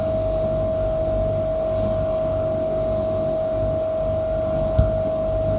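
A faint, steady, single-pitched hum over low background noise, with one short click about five seconds in.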